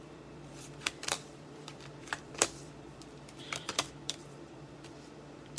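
Tarot cards being dealt one by one onto a glass tabletop: a scattering of sharp taps and clicks, about nine in all, some in quick pairs.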